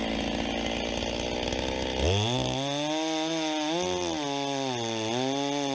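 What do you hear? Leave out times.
Stihl 039 two-stroke chainsaw with a 25-inch bar cutting through a large log round. It runs at high speed.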